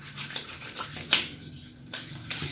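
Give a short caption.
A pump bottle of hand sanitizer pressed into the palm.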